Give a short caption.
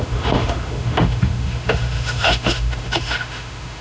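Light handling noises.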